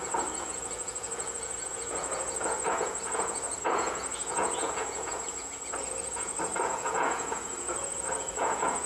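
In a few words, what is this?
cricket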